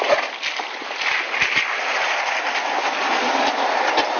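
Toyota FJ Cruiser's off-road tyres crunching slowly over loose gravel and rock, a steady gritty grinding with many small stones clicking and popping under the tread.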